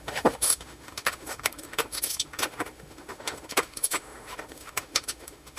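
Plastic planner cover and pages being pulled off and fitted onto the metal binding discs of a disc-bound planner: a run of small clicks, snaps and rustles.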